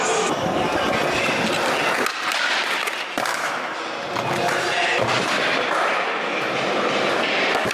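Skateboard wheels rolling on smooth concrete, with a few sharp clacks of the board striking the ground, the loudest about three seconds in.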